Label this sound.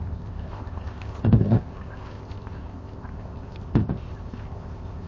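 kayak paddle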